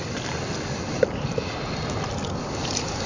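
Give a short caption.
Wet handling sounds of a red deer carcass being gutted by hand, over a steady background hiss, with a few brief sharp clicks.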